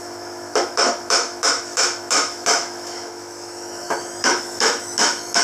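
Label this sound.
hammer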